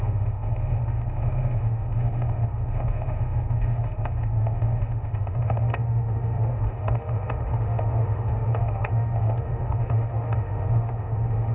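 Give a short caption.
Bicycle tyres rolling over a wooden plank boardwalk, picked up by a handlebar-mounted camera: a steady low rumble with scattered clicks and knocks.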